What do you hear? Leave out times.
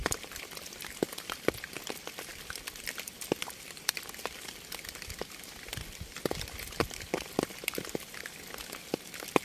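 Rain falling: a steady hiss full of sharp, close individual drop impacts, with the odd soft low thud.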